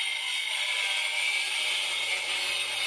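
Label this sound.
power saw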